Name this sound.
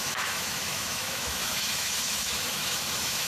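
frying food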